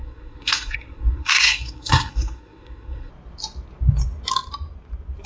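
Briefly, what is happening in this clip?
A person chewing a crunchy hard-shell taco: a few short crisp crunches.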